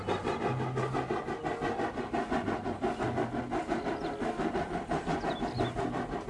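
Steam locomotive running along the line pulling coaches, its exhaust beating in a quick, even rhythm.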